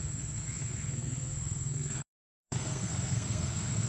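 Steady low rumble with a thin, steady high whine over it, cut by a brief gap of total silence about two seconds in.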